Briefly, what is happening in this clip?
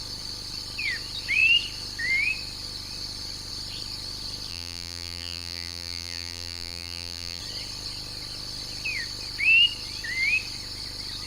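Steady high-pitched insect drone from the forest.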